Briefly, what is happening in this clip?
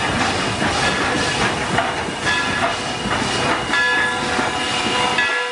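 CNJ B-7 class 0-6-0 steam switcher #113 running light past close by: low rumble and clatter of its running gear with steam hissing in repeated puffs.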